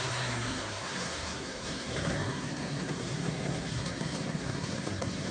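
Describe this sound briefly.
Honda CR500's single-cylinder two-stroke engine running under load on an engine dyno, breathing through an aftermarket exhaust manifold and expansion chamber.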